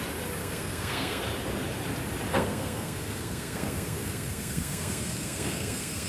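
Open-top box wagons of a long freight train rolling past: a steady rumble of steel wheels on the rails, with sharper wheel clicks a little over half a second in and again about two seconds in.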